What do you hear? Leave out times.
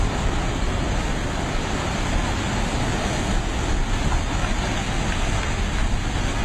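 Sea surf surging into a rocky tidal pool, a loud, continuous rush of churning white water pouring over rock ledges, with wind buffeting the microphone.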